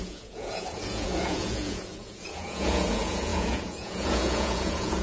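Electric sewing machines running in bursts, stitching non-woven fabric bags, a rasping whirr over a low motor hum that swells and eases every second or so.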